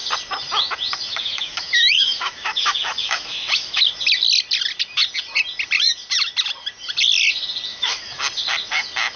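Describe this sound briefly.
Javan myna (jalak kebo) singing a fast, varied run of chattering chirps, clicks and quick whistles, with brief thinner stretches along the way.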